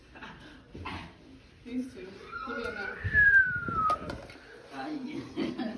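Indistinct voices in a hallway. A short, high, squeal-like tone about three seconds in rises and then falls over about a second, and is the loudest sound.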